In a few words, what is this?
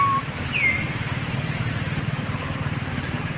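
animal calls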